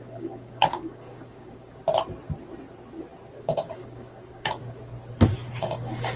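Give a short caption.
Scattered sharp clicks at a computer desk.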